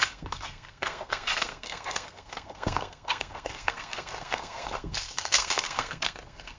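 Plastic merchandise packaging crinkling and rustling in irregular bursts as it is handled, with a few soft knocks as items are set down.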